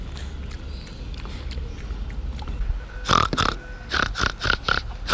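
Pig grunting: a quick series of about seven short, loud grunts in the last two seconds, after a stretch of low rustling.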